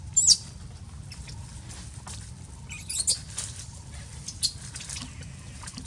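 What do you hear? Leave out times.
Baby macaque giving high-pitched squeals.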